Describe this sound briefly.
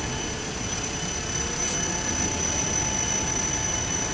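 Siemens Combino low-floor electric tram rolling slowly past on its rails, a steady rumble with high-pitched tones running throughout.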